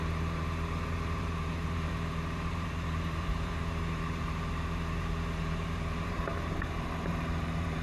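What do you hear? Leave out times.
Light aircraft's engine and propeller droning steadily in cruise, heard from inside the cabin.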